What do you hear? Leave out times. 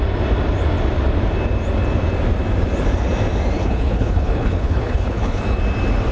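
Boeing 767-300's twin General Electric CF6-80C2 turbofans at takeoff thrust.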